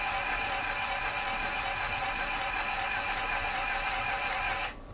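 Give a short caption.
LEGO Technic Control+ motors and their gear trains whirring steadily as they drive the model excavator's bucket.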